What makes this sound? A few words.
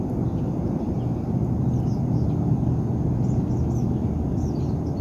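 bird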